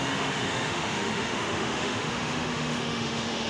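Heavily loaded Hino FM8J truck's diesel engine running as the truck pulls slowly past, a steady drone whose pitch drops a little about halfway through.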